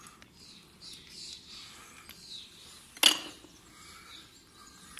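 Small scrap metal being handled on a magnet-fishing magnet, with faint rustling, then one sharp metallic click about three seconds in and a softer click near the end.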